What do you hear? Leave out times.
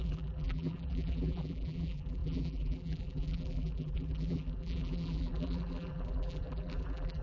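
Wind buffeting the microphone of a moving bicycle, a steady low rumble with a hiss above it.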